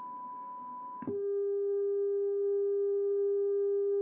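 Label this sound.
radio receiver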